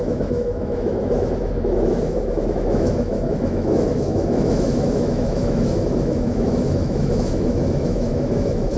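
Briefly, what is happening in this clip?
A SkyTrain car running along its guideway, heard from inside: a steady rumble of the wheels on the rails and the running gear that carries on unbroken.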